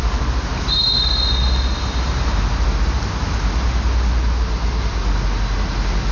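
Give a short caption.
Outdoor ambience.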